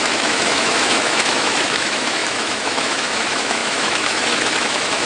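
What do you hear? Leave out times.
Steady rain pouring down.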